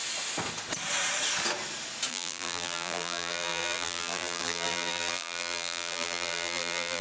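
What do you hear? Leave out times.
Automatic film roll winder running: a steady mechanical rush with motor whines that fall in pitch several times, and a few sharp knocks from the machinery.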